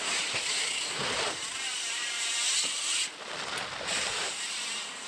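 Rushing noise of wind on the microphone mixed with a mountain bike's tyres rolling on dirt, rising and falling in swells as the rider drops in and rides a dirt-jump line.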